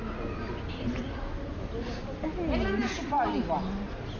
Αβέρωφ, Μέτσοβο, Ελλάδα - Morning in the church
Record by : Alexandros Hadjitimotheou
Αποκεντρωμένη Διοίκηση Ηπείρου - Δυτικής Μακεδονίας, Ελλάς, 3 August, 12:58